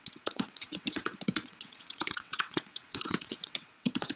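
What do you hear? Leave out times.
Typing on a computer keyboard: a fast, uneven run of key clicks.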